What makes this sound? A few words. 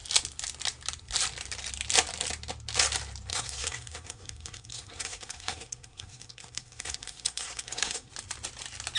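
card packs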